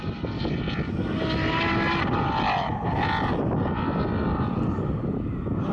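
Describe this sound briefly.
Porsche 911 (997) GT3 rally cars' flat-six engines at full throttle, several cars in turn. The pitch climbs hard through the gears and drops back at each upshift and on lifting off.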